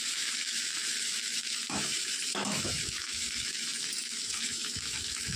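Chicken fried rice sizzling in an aluminium kadai while a steel spatula stirs it, with a couple of scrapes of the spatula against the pan about one and a half and two and a half seconds in.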